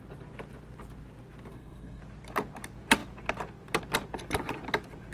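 Sharp clicks and taps of tools on the metal terminals and mounting straps of a wall switch, about ten of them in the second half, irregular and of varying strength, from handling at an open switch box.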